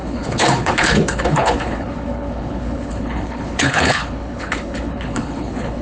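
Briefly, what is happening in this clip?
Metal clicks and short rattles from the steel case of an old desktop computer tower as expansion cards and screws are worked loose with a screwdriver.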